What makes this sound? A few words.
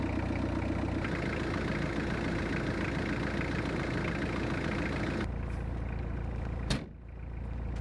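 diesel engine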